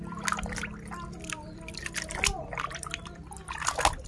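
Water sloshing and splashing in a plastic bucket as a hand scrubs a plastic toy under the surface, with irregular small splashes and drips.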